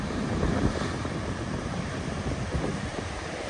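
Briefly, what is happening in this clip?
Storm surf.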